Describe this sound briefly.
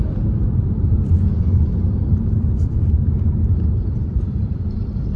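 Car driving, heard from inside the cabin: a steady low engine and road rumble.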